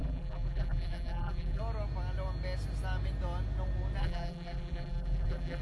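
Helicopter engine and rotor noise heard from inside the cabin in flight: a loud, steady low drone.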